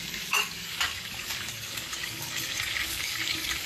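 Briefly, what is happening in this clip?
Food sizzling in hot oil in a wok, a steady frying hiss that grows slowly louder.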